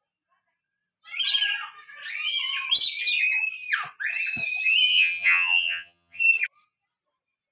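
Dusky lory calling: a run of loud, shrill, harsh screeches with sliding pitch, starting about half a second in and stopping shortly before the end.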